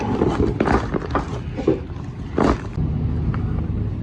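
Handling sounds from electrical parts and their packaging on a workbench: a few sharp clicks and taps, the two loudest about a second and nearly two and a half seconds in.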